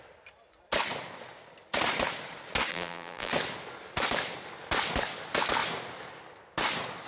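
A shotgun firing about a dozen rapid shots, some in quick pairs a quarter-second apart and some singly, each shot trailing off in a short echo.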